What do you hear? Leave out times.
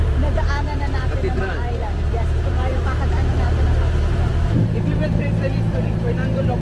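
Outrigger boat's engine running steadily.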